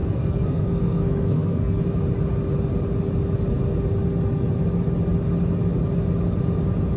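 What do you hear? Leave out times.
Jet airliner cabin noise heard from a seat over the wing during the landing approach: a steady rush of air and engine noise with a constant low hum.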